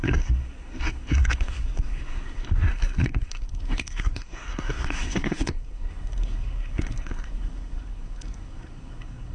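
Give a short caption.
A boat under way.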